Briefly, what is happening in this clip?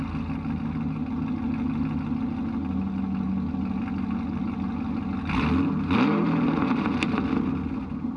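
2009 Holden Commodore with Kooks headers, a loud mid pipe and aftermarket mufflers, idling loudly through its exhaust.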